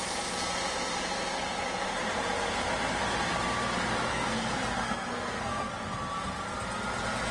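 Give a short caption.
ScotRail diesel multiple unit passing at close range, its wheels running on the track and its diesel engines running.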